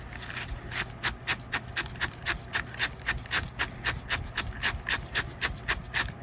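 A brush stroked quickly and repeatedly over yarn strands, about four short scratchy strokes a second, starting about half a second in. The brushing fluffs the angorita yarn into fur.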